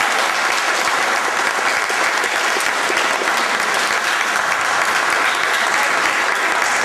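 A small crowd of spectators applauding, many hands clapping at once.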